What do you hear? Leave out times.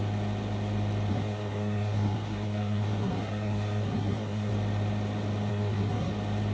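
Massey Ferguson 6180 tractor's straight-piped six-cylinder diesel engine running at steady working revs under mowing load: a deep, even drone with no let-up.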